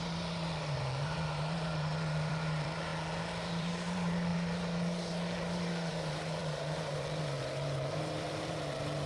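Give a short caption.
Turbocharged pro field pulling tractor running flat out under load down the track.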